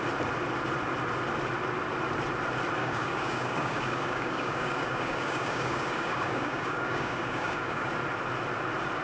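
Steady drone of a moving car's engine and road noise, with a constant low hum and no change in pitch.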